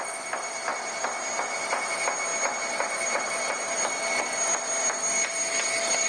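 Industrial horizontal bandsaw cutting through a bathtub with the feed table running at 1.5 inches per second. It makes a steady, high, whining machine noise with a regular tick about three times a second.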